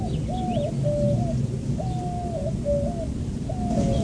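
A dove cooing: a short phrase of a few low, steady notes repeated about every two seconds, over a low background rumble.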